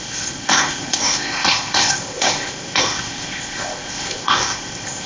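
A utensil stirring ground pork and carrot filling in a stainless steel mixing bowl, knocking against the bowl in about seven sharp, irregular clinks.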